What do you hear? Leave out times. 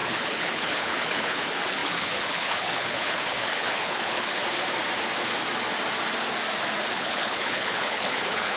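O-gauge model freight cars rolling past on three-rail track: a steady, even rushing noise of metal wheels on the rails.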